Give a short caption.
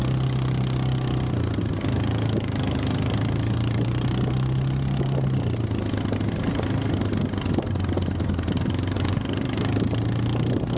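ATV engine running while riding a dirt trail, its pitch rising and falling several times as the engine speed changes.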